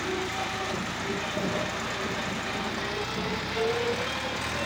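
Tractor engine running steadily as the tractor drives along.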